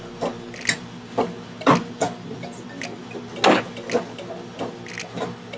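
Irregular clicks and taps of wire connectors and metal parts being handled inside an opened microwave oven, with louder knocks about two and nearly four seconds in, over a faint steady hum.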